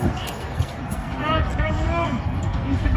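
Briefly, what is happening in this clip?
Two drawn-out shouts across a football pitch.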